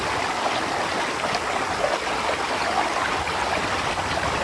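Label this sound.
stream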